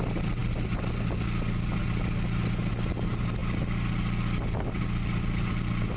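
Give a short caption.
A ship's engine drones steadily with a deep, even hum.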